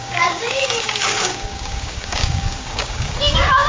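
A toddler's faint babbling in short, wordless bursts, once early and again near the end, over a low rumble on the microphone in the second half.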